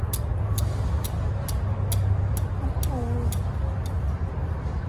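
Regular ticking, about two sharp clicks a second, over a steady low rumble.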